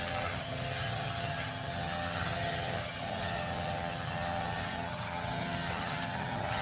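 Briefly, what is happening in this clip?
Petrol brush cutter's small engine running continuously while cutting long grass and weeds.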